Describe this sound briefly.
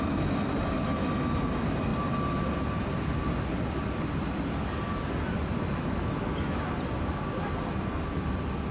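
Alstom Citadis low-floor electric tram running on street track: a steady rumble of the wheels on the rails.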